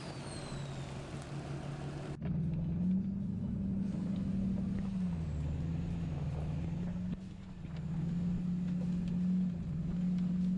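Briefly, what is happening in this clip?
Lifted Duramax V8 turbo-diesel pickup driving and revving through mud on a dirt road.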